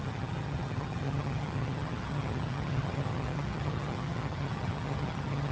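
Steady low hum and rushing air noise in an Airbus A320 full flight simulator cockpit, holding level with no rise or fall in pitch.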